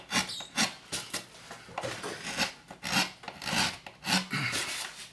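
Hand carving gouge cutting into a woodcut block: quick, repeated short scraping strokes, about two or three a second, as chips of wood are pushed out.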